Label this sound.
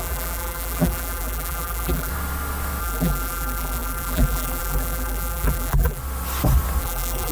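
knocking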